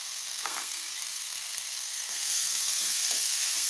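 Chopped tomato sizzling in a hot pan of tempering, a steady hiss that swells louder about two and a half seconds in.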